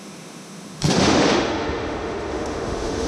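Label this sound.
exploding target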